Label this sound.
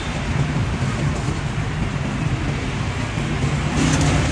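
road traffic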